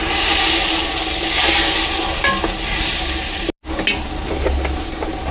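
Oxtail and red wine sizzling and hissing in a cast-iron potjie pot on a wood fire while a wooden spoon stirs it. Near the end the sound cuts and goes quieter, with a few sharp clicks.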